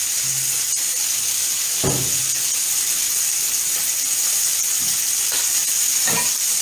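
Octopus tentacle pieces frying in olive oil in a pan, a steady sizzle. A few light knocks are heard about two seconds in and twice near the end.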